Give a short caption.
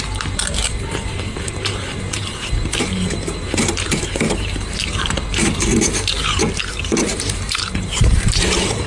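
Thick freezer frost being scraped and broken up: irregular crisp scratches and crackles of ice crystals.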